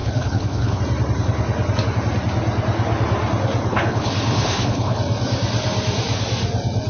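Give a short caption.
A small engine running steadily nearby with a fast, even pulse.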